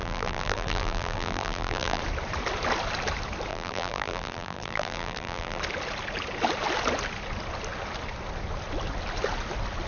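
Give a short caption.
A motor patrol boat running past on a river: the water rushes and splashes in its bow wave and wake, over a low, steady engine hum.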